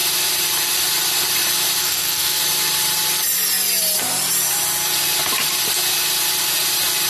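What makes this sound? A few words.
table saw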